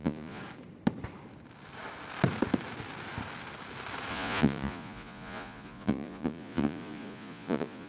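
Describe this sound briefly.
Aerial fireworks shells bursting, well over a dozen sharp bangs at irregular intervals, some in quick doubles and triples.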